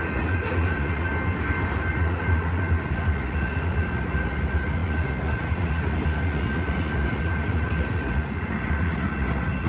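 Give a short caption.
A BNSF freight train of autorack, tank and covered hopper cars rolling past: a steady rumble and clatter of wheels on rail, with a thin, steady high ringing tone over it.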